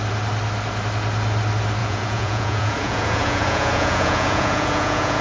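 Mercedes-Benz KE-Jetronic fuel-injected engine idling with a steady low hum; about three seconds in, the idle control valve is unplugged, the hum stops and the engine note rises and gets a little louder as the valve, no longer driven, lets in too much air.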